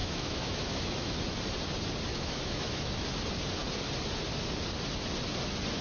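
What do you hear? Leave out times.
Waterfall: a loud, steady rush of falling water with no break or change.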